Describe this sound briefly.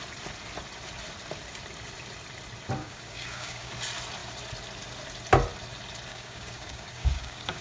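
Raw chicken mince just added to hot oil with onions and tomatoes, sizzling in a frying pan as it is stirred with a wooden spoon. A few sharp knocks of the spoon against the pan.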